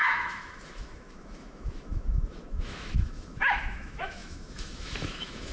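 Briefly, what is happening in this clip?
Dog barking in bouts of several quick barks.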